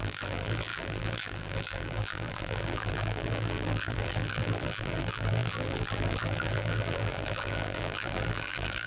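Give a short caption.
A hand trowel rubbing and scraping across wet concrete as the patch beside a channel drain is smoothed, with many short, irregular clicks and taps.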